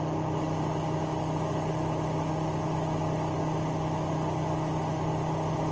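Toyota Corolla 4A-FE four-cylinder engine idling with a steady, unchanging hum.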